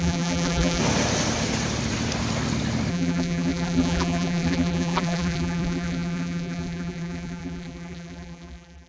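Small waves washing up on a sandy shore, with wind rumbling on the microphone and a steady low hum underneath. It all fades out over the last two seconds.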